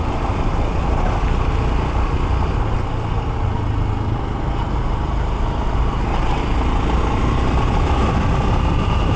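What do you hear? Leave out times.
Royal Enfield Scram 411's air-cooled single-cylinder engine running on the move.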